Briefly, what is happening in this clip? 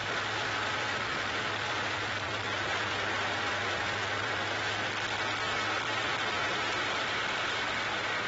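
Formula 2000 race car's engine running hard at speed.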